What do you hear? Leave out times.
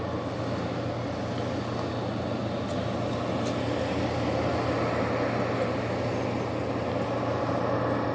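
Steady mechanical background rumble with a constant low hum, unchanging throughout.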